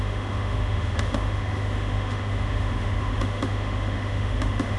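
A few faint clicks of the push buttons on an LED strobe light's flash controller being pressed, over a steady low hum.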